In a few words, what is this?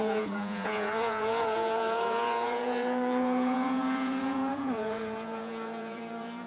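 race car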